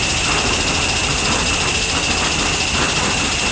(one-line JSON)
{"title": "Fayette County, TX, USA - Sprinklers & Insects", "date": "2015-06-22 09:00:00", "description": "Recorded during early summer on a humid night in Ledbetter, TX. While I was recording the remnants of rain and the growing chorus of insects, a sprinkler system turned on. Recorded with a Marantz PMD 661 and a stereo pair of DPA 4060's.", "latitude": "30.13", "longitude": "-96.82", "altitude": "136", "timezone": "America/Chicago"}